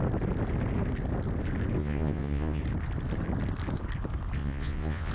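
Storm wind gusting hard across the microphone, with heavy rain spattering onto the water and the kayak in a dense run of sharp drop ticks.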